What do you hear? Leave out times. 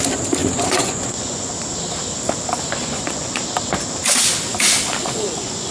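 Sharp echoing bangs from bridge demolition work, coming singly and in pairs at irregular intervals, over a steady high-pitched insect drone.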